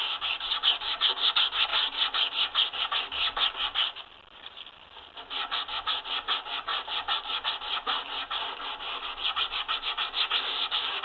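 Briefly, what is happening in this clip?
Hand sanding the rounded edge of a wooden board, rubbed rapidly back and forth in a continuous scratchy rasp that stops briefly a few times.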